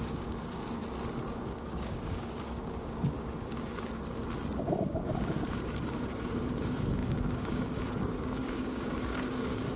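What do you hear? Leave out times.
Wind rushing over the microphone at riding speed on a Veteran Sherman S electric unicycle, with a steady low hum through most of it.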